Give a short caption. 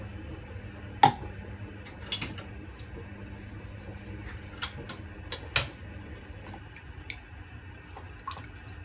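Kitchen clatter.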